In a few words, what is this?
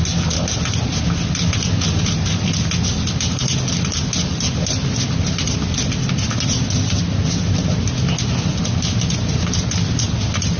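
knitting needles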